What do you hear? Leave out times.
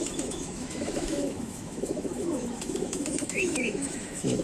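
Domestic pigeons in a loft cooing continuously, a low wavering murmur of many birds, with a few higher chirps.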